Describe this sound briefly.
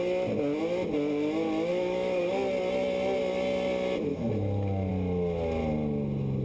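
Drift car's engine heard from inside the cockpit, running at high revs with the revs dipping and climbing as the throttle works, over a hiss of tyre squeal.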